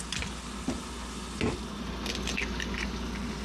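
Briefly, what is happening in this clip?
Raw eggs being cracked one after another: four sharp knocks of shells struck on a hard edge, with smaller crackling and crunching as the shells are pulled apart and dropped onto a paper plate.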